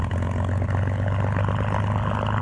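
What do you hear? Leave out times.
P-51D Mustang's Packard Merlin V-12 engine running steadily at taxi power, a low even drone.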